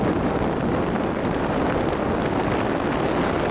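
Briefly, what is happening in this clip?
Wind rushing and buffeting the in-car microphone of an open-cockpit car at speed on a track, with the car's engine and road noise mixed in: a loud, steady rush.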